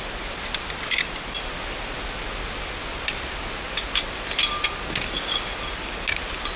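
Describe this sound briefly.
Scattered, irregular light metallic clicks and clinks from a folding camping cot's metal poles and leg brackets being handled and taken apart, over a steady low background hum.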